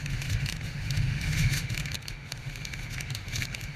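Honda CB650F inline-four motorcycle cruising on a wet highway on its stock exhaust, its engine largely buried under steady wind rumble on the camera microphone, with many small clicks of rain striking the camera.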